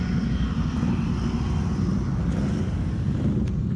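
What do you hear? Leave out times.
Can-Am Renegade ATV's V-twin engine running loud and hard under load, working up a muddy hill climb.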